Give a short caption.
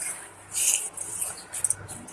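Fingers rubbing butter into flour and sugar in a stainless steel bowl: irregular rustling and scratching as the hand works through the flour against the metal.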